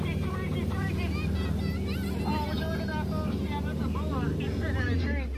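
Tour boat motor running with a steady low hum that drops lower about five seconds in, over the rush of churning river water, with voices.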